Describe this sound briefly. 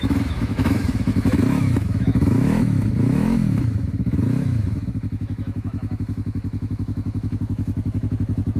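Yamaha MT-03 motorcycle engine idling through an aftermarket slip-on muffler with its silencer left open.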